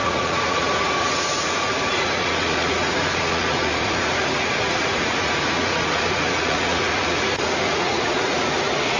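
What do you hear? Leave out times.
Rotary drum wood dryer and its air ducting running, a steady dense rushing machine noise.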